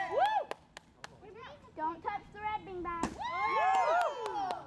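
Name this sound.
children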